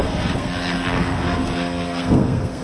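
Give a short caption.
An engine running steadily: a low hum holding several level tones.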